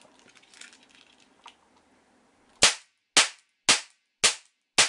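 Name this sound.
cap gun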